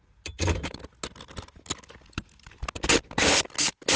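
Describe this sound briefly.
A power driver running 7 mm screws down into the metal radio bracket of a Ford F-150 dash.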